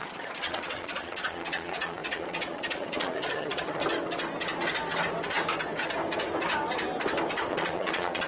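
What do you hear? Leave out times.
Small narrow-gauge diesel locomotive engine running under load with a fast, even exhaust beat as it hauls a rake of steel skip wagons past.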